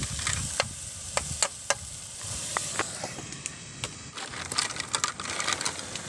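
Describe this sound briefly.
A metal spoon stirs and scrapes in an aluminium wok of oysters simmering in broth, giving irregular sharp clinks over a steady hiss of the bubbling liquid.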